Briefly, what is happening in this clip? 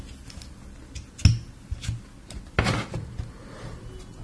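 Hard plastic case and small steel bits of a precision screwdriver kit being handled: scattered clicks and taps.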